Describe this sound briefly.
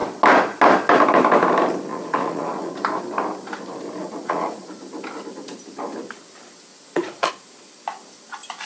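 Tools knocking and scraping on a wooden workbench and against a metal bowl, irregular.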